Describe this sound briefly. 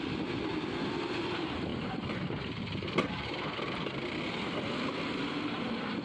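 Backhoe loader's diesel engine running and revving up and down as it works its loader and backhoe arms.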